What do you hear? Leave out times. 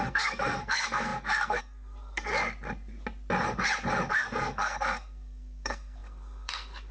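Hand filing of a small steel part at a bench vise: runs of quick scraping file strokes with short pauses between them, over a faint steady low hum.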